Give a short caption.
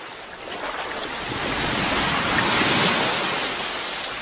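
Ocean surf washing against a rocky shore. One wave swells up and dies away.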